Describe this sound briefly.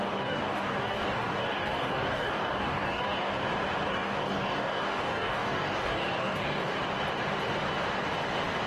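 Steady loud mechanical rushing noise with a low hum and a faint high whine, from a train at the station.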